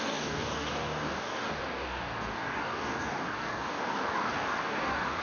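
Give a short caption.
Steady city road traffic, cars passing on a multi-lane road.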